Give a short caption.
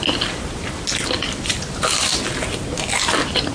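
A person chewing a big mouthful of spicy ramen noodles close to the microphone, with many short, wet mouth clicks.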